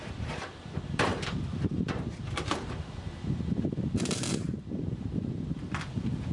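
Handheld angle grinder working against rusty steel, the disc chattering and scraping with a rough, rattling sound, and several sharper scrapes along the way.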